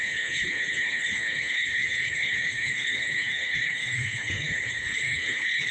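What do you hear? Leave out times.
Soft taps and rustles of paper being folded and creased by hand, over a steady high-pitched drone in the background.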